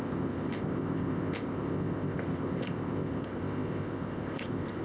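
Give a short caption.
Eating sounds from a man tearing and chewing khubz flatbread dipped in chicken curry. About half a dozen soft, wet mouth clicks and squishes stand out over a steady low background hum.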